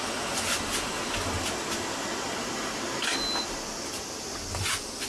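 Household dehumidifier being switched off: a sharp click with a short high beep about halfway through, after which its steady fan hum drops a little. Light clicks and knocks of handling come before and after.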